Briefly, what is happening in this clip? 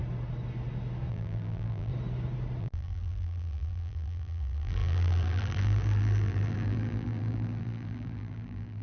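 Opel Commodore A 2800 GS 2.8-litre straight-six with automatic gearbox. It is first heard as a steady hum from inside the cabin while cruising.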